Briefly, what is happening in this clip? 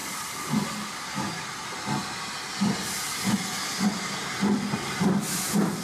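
Southern Railway U class steam locomotive No. 1638 pulling away tender-first.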